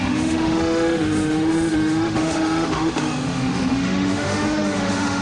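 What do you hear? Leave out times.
Several stock-car engines running hard as the cars race around a dirt track, their pitches overlapping and rising and falling as the cars accelerate and slow.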